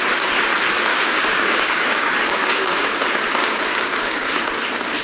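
Audience applauding steadily, the clapping slowly fading away near the end.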